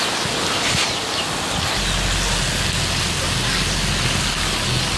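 Steady background hiss of quiet ambience with a light click about a second in; from about two seconds in, a steady low hum joins it.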